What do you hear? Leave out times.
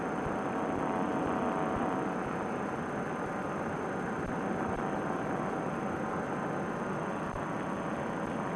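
Vittorazi Moster two-stroke paramotor engine and propeller running steadily in flight, mixed with rushing air. It is heard through a narrow-band headset microphone.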